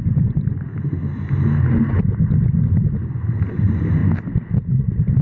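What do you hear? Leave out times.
Water moving around an underwater camera.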